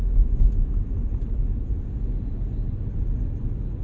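Steady low rumble of a car driving at road speed, its engine and tyre noise heard from inside the cabin.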